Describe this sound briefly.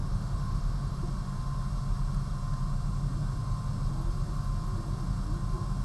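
Steady low rumble with a faint, even high hum above it, like machinery or ventilation running.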